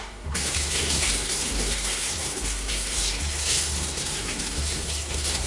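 Water spraying from a hose in a steady hiss that starts abruptly about half a second in and cuts off near the end.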